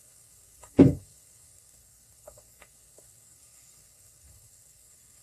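A pair of pliers set down on the work table with a single sharp thud, followed a little later by a few faint light clicks of small parts being handled.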